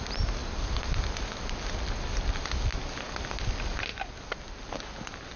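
Wood campfire crackling, with irregular sharp pops and snaps.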